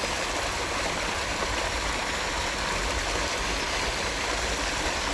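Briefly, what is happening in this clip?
Steady rush of flowing water, such as a stream or outflow pouring into the river.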